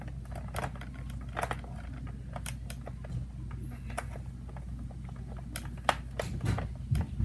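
Scattered light plastic clicks and scrapes as a plastic attachment is screwed by hand onto a Nerf Accustrike Raptorstrike blaster, irregular and a few sharper ones about two and a half and five and a half seconds in, over a low steady hum.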